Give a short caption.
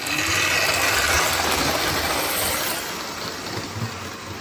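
Model train running past on the layout's track.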